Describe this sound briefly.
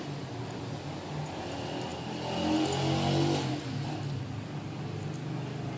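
A motor vehicle engine running with a steady low hum.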